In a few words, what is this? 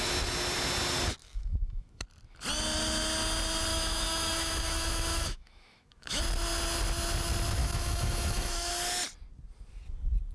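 cordless drill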